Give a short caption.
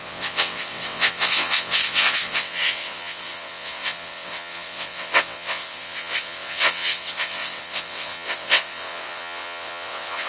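Log campfire crackling, with sharp irregular pops.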